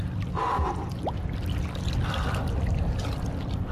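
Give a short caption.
Black drum drumming: a low, steady, pulsing croak from the fish held at the surface, over water lapping against the wall.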